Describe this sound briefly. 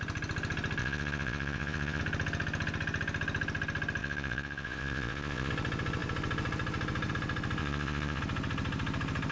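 Single-cylinder Kubota diesel engine of a Quick G1000 Boxer hand tractor running steadily under load as its cage wheels puddle and smooth a flooded rice paddy.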